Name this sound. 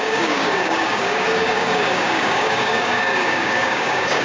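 woman's squeal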